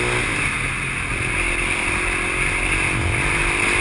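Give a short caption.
KTM 390 Duke's single-cylinder engine running under way, heard from the rider's helmet, with a steady rush of wind. The engine's pitch rises and falls with the throttle.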